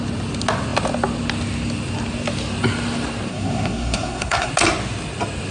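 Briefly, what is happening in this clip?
Scattered sharp clicks and knocks of hands handling the head of a computerized multi-needle embroidery machine, its plastic and metal parts knocking. The clicks come irregularly.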